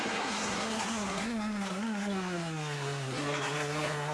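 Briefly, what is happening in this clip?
Rally cars, Mitsubishi Lancer Evolutions among them, with turbocharged four-cylinder engines, accelerating through hairpin bends. The engines rev up and drop back with each gear change, over tyre noise.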